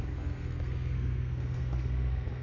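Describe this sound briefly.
Peugeot 309 Goodwood's swapped-in 3.0 V6 engine idling.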